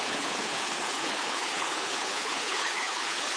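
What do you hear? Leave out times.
Ocean surf breaking and washing over the shallows: a steady, loud rush of foaming water.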